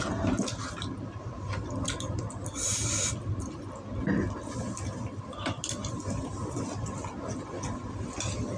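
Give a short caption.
Close-up eating sounds: a spoon and fork clinking and scraping against food on a paper-wrapped plate, with soft wet chewing.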